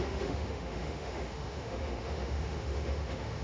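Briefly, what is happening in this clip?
Sliding doors of a Hankyu train car closing.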